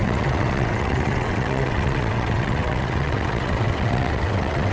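Engines of several vintage tractors running as they drive slowly past in a line, a steady low engine note.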